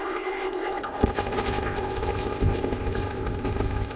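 Mountain bike disc brakes squealing with a pitched howl for about a second. After that comes the steady rumble and rattle of the bike rolling down a rough dirt trail, with wind on the microphone.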